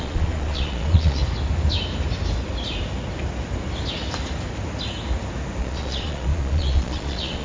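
Small birds chirping: short, high, falling chirps about once a second, some in quick pairs, over a low background rumble.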